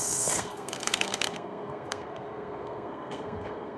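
Handling noise as beaded jewelry is picked at by hand: a brief rustle, then a quick run of small clicks about a second in. A faint steady hum follows.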